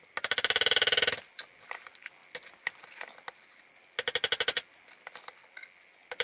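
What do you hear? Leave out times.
Small hammer tapping a nail used as a makeshift punch to drive a 1/16-inch roll pin out of a rifle's rear-sight collar: quick runs of light metallic taps with pauses between them.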